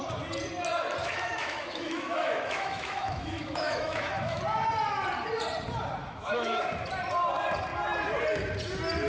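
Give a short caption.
A basketball being dribbled on a sports-hall floor amid play, with players and onlookers calling out throughout, their voices and the ball impacts echoing in the hall.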